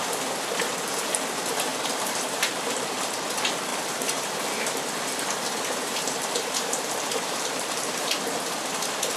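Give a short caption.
Steady rain falling on a garden, with scattered sharp taps of single drops close by.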